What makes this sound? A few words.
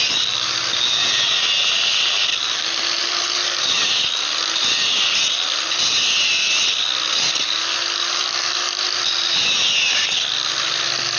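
power tool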